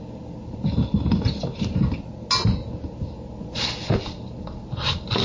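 Green bell peppers and a chef's knife being handled on a cutting board: a few separate sharp knocks and crunches.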